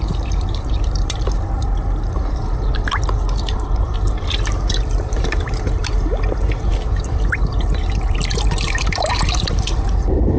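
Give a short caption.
Water sloshing and dripping in buckets, with a few short splashes, as small horse mackerel are moved by hand into a mesh live-bait keeper. A steady low rumble runs underneath.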